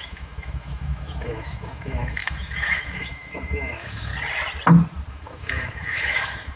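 Steady high-pitched drone of insects, with one sharp knock about four and a half seconds in.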